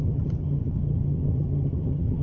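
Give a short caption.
Steady low rumble of a car's engine and tyres heard from inside the cabin while driving along at an even speed.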